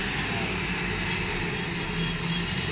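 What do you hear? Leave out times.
Diesel engine of a wheel loader running steadily as it works, a low steady drone under a broad hiss.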